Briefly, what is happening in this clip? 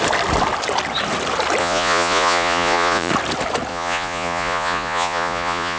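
River water lapping and gurgling against a drifting boat's hull, with a few faint small knocks.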